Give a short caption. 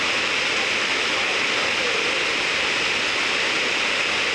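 Steady rush of falling and flowing water from a small waterfall and river cascades.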